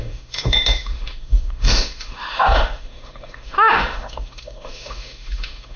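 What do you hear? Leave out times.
Close-miked eating sounds: chopsticks clicking against ceramic bowls, and wet slurping and chewing of hot pot broth and food, over a low steady hum.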